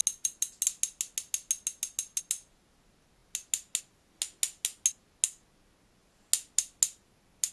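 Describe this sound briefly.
Hand-operated sifter dusting powdered sugar.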